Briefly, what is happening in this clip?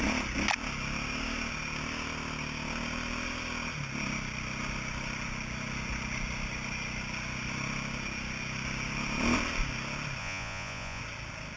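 2008 KTM 450 EXC's single-cylinder four-stroke engine running at low revs, its pitch rising and falling with the throttle.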